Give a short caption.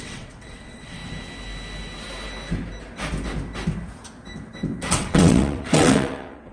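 Metal mounting bracket of a ceiling light being worked loose and handled.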